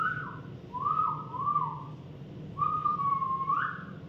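Clear whistling: three short whistled phrases, each gliding up and down in pitch, the last ending on a rising note.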